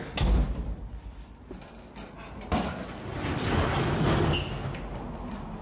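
Knocks and clatter of things being handled, with a couple of sharp knocks and a stretch of rustling about three and a half seconds in.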